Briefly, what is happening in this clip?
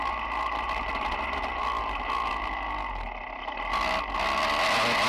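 Dirt bike engine running hard as the bike is ridden around a motocross track, its pitch rising and falling with the throttle.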